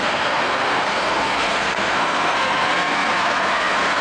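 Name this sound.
road traffic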